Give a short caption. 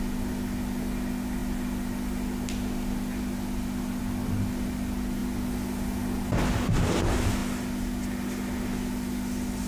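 A gua sha stone and fingertips glide over the bare skin of a back in a close-miked massage, faint over a steady low hum.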